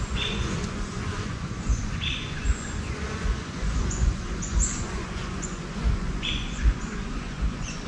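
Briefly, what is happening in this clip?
Honeybees buzzing as they fly around their hive, a faint steady hum.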